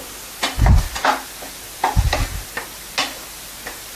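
Wooden spatula stirring diced pineapple in a non-stick frying pan: a few separate knocks and scrapes, with a dull thump about a second in and a cluster of soft thumps about two seconds in.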